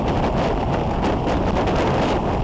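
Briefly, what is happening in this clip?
Loud, steady wind buffeting on the microphone of a camera mounted on a moving motorcycle, with the motorcycle's riding noise mixed into the roar.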